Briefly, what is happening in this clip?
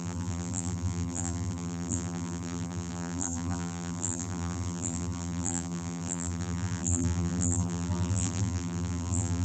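Dark-eyed junco nestlings begging.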